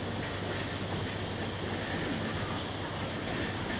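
Steady engine and road noise inside a moving bus, with the tyres running on a wet road.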